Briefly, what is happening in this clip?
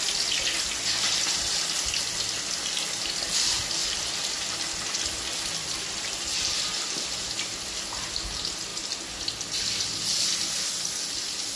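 Turmeric-coated chicken pieces par-frying in hot oil in a steel wok: a steady sizzling hiss with small crackles as more pieces go into the oil.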